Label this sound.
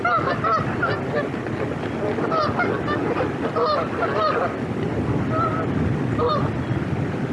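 waterfowl flock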